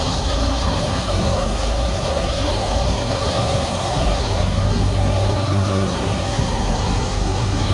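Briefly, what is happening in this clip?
Sugarcane harvester and its accompanying tractor running steadily while working, giving a continuous low engine hum with steady higher machine whines that come and go.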